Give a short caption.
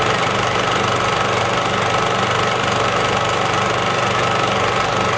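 A steady mechanical drone with a low hum and a few held tones, even in level and unchanging throughout.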